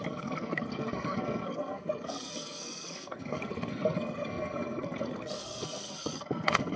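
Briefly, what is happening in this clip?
Scuba diver breathing through a regulator underwater.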